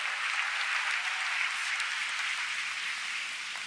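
A large audience applauding, an even spatter of many hands clapping that holds steady and then fades away near the end.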